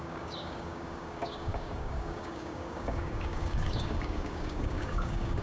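Gasoline pouring from one red plastic gas can through its spout into another gas can, a steady trickle that grows louder and more uneven about halfway through.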